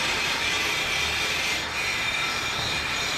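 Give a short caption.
Angle grinder grinding the weld joints of a steel window grill frame.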